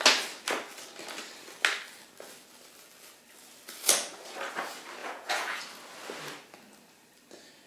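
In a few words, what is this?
plastic film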